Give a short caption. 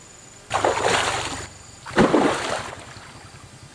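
Water splashing as a hooked fish thrashes at the surface while it is played on a rod.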